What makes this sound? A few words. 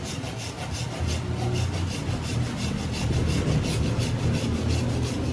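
wood shaving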